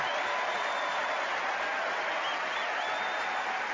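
A large convention crowd applauding steadily, easing off slightly toward the end.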